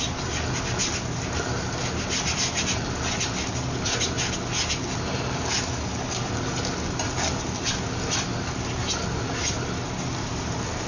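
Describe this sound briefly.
Plastic fork scraping and stirring peaches in a thickening cornstarch sauce in a frying pan, with the sauce sizzling on the heat. The scrapes come in quick clusters of short strokes, over a steady low hum.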